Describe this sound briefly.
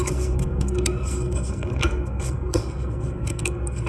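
Scattered small clicks and taps of a power seat switch's plastic housing and metal contact pieces being handled and pried apart.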